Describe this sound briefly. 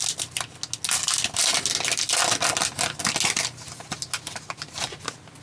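Foil wrapper of a hockey card pack crinkling and tearing as it is ripped open by hand, a dense run of crackles and rustles.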